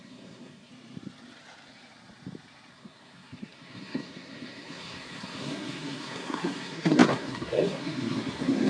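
Toyota Land Cruiser FZJ80 crawling up a rock ledge: its 4.5-litre straight-six runs low and steady at first, with scattered knocks of tyres and underbody on rock. The noise then swells, with two loud sharp knocks in the last couple of seconds.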